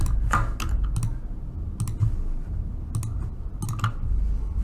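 Scattered, irregular single clicks of a computer mouse and keyboard, about a dozen over a few seconds.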